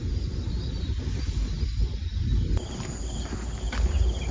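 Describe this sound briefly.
Countryside ambience: a steady high insect buzz over a low rumble, with scattered short bird chirps, the mix shifting at several cuts.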